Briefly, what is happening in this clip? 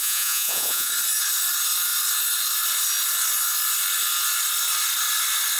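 Homemade table saw's circular blade running with a steady whine.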